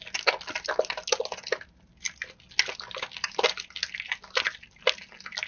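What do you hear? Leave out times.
Wet lathering of a soaked Nefis lavender soap bar: dense squishing and crackling of lather with drips of water, broken by a few dull thumps.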